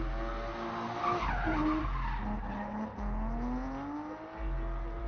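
BMW E36 drifting: the engine revs up and down, its pitch falling and then climbing again, under a hiss of tyres skidding, with the loudest burst of tyre noise about a second in.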